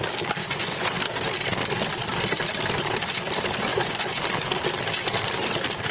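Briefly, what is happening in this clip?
Child's bicycle ridden on asphalt, heard close up from the bike itself: steady tyre noise on the pavement with a constant mechanical rattle.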